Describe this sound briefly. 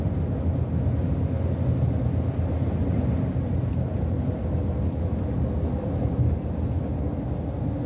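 Steady low rumble of tyre and engine noise heard inside a moving vehicle at road speed, with a faint steady hum and a couple of small knocks.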